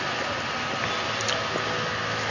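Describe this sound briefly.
A man drinking beer from a glass bottle and swallowing: faint mouth and swallowing sounds over a steady hiss of room noise. Scattered small clicks run through it.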